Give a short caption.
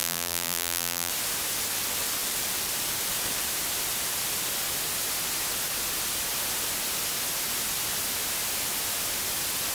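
Loud, steady static hiss like white noise that covers the whole sound track, with no other sound standing out from it.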